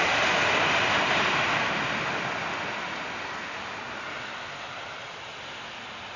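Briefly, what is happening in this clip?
Boeing 757-200 jet engines.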